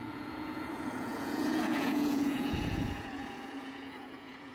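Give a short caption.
Traxxas X-Maxx electric RC monster truck driving on pavement: its brushless motor and drivetrain whine, rising and falling in pitch with speed, over tyre noise.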